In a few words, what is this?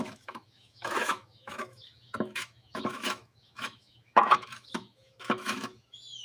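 trowel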